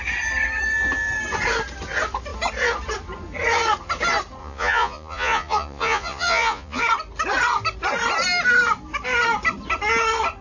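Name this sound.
chicken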